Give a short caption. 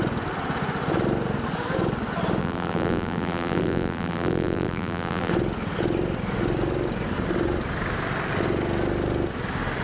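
A junior go-kart's small engine running close to the microphone, pulsing as it accelerates and backs off through the corners of a lap.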